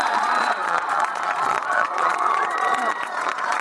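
Sideline spectators cheering and shouting, many voices overlapping, with a few long held calls.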